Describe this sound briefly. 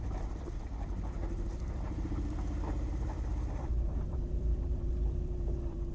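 Mercedes-Benz G-Class engine driving off-road, its note rising and falling with the throttle.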